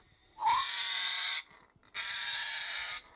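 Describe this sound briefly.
Congo African grey parrot giving a short falling whistle.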